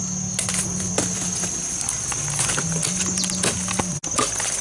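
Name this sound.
chopping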